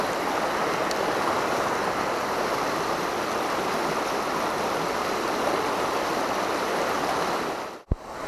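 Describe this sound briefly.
Shallow river rushing over rocks: a steady hiss of fast water.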